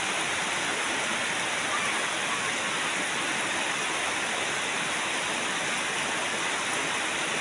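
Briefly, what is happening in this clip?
Heavy rain falling steadily on a flooded yard and its puddles, a constant even hiss.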